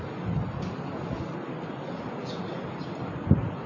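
Steady hall room noise with low thumps of a microphone being handled, the sharpest and loudest about three and a half seconds in, as it is positioned on its stand.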